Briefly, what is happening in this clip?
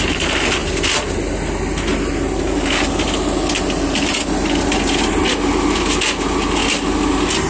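A diesel engine idling steadily.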